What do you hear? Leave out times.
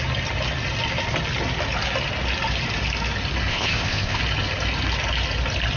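Gasoline draining from a fuel pump module's plastic reservoir bucket, pouring and trickling back into the fuel tank as the module is lifted out.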